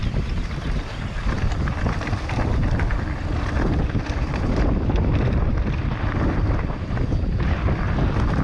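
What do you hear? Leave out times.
Mountain bike ridden fast down a dirt trail: wind buffeting the camera's microphone and tyres rolling over the dirt, with scattered knocks and rattles from the bike over rough ground.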